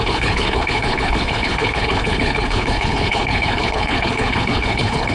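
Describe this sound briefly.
Two-wheel power tiller's single-cylinder diesel engine running steadily with an even, rapid chug as the tiller is driven slowly along.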